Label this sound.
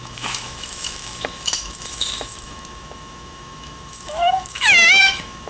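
baby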